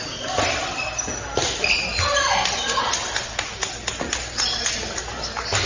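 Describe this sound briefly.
Table tennis balls clicking off paddles and tables, many irregular sharp ticks and bounces, with people talking in the background.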